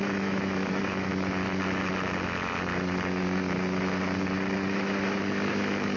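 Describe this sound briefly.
Ducati V-twin sport motorcycle engine running at speed on a track, its note rising and falling gently over a steady rush of wind.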